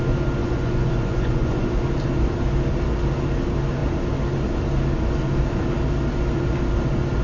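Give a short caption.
Steady room tone.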